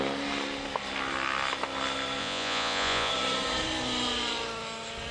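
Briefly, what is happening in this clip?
Radio-controlled helicopter flying aerobatics, its whine rising and falling in pitch as it manoeuvres.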